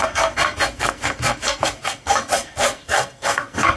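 Knife blade scraping the scales off a salmon fillet's skin on a wooden cutting board: quick, even rasping strokes, about five a second, stopping just before the end.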